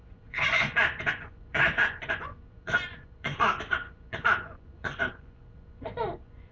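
A baby giggling in a run of about seven short bursts, each well under a second long, with brief pauses between.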